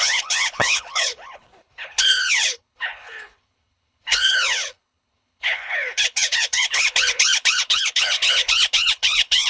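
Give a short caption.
White-browed crake calling.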